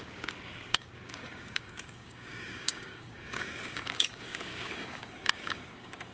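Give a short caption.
Footsteps through dry conifer needle litter and dead twigs, with irregular sharp snaps and crackles of twigs breaking underfoot over soft rustling.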